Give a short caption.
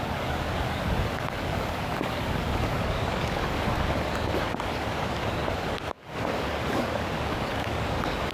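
Steady hiss of heavy rain and floodwater running over a flooded road.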